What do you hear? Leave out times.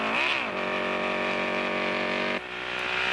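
Motorcycle engine running at speed.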